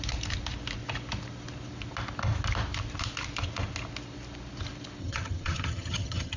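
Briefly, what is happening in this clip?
Irregular small clicks and taps of hand tools and tiny screws against a MacBook Pro's case and internal parts as it is taken apart, with a few sharper clicks now and then.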